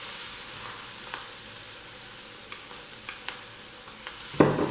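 Besan-batter-coated potatoes sizzling in hot oil as they are lowered in to deep-fry, the oil bubbling with a steady hiss. A few faint clicks of the spoon, and a brief louder thump near the end.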